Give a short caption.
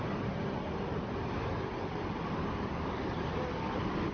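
Steady road traffic and engine noise, a low rumble with no single event standing out.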